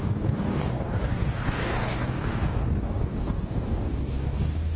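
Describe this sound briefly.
Sea-Doo personal watercraft engine running at speed, its pitch rising and falling with the throttle, under heavy wind noise on the microphone and rushing water.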